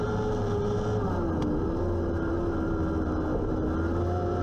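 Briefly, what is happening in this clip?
Micro sprint car engine heard from inside the cockpit.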